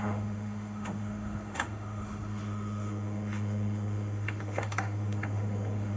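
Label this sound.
clicks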